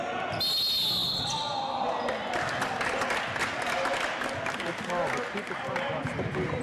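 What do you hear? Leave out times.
Basketball being dribbled and bounced on a hardwood gym floor during play, with players' and spectators' voices echoing through the gym.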